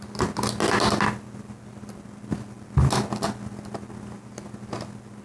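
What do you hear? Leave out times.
Plastic Alpha Loom pieces and rubber bands being handled.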